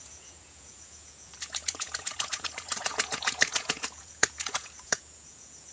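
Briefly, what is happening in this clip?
Steady high-pitched buzz of crickets and other insects.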